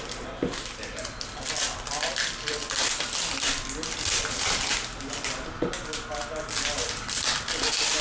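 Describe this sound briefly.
Foil wrappers of 2020-21 Upper Deck O-Pee-Chee Platinum hockey card packs being torn open and crinkled by hand, in irregular runs of sharp crackling rustles with quieter gaps between.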